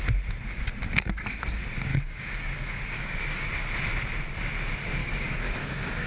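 Wind buffeting the microphone on a sailing catamaran under way, a heavy, uneven rumble over a steady hiss of water rushing past the hulls. A few sharp clicks in the first couple of seconds.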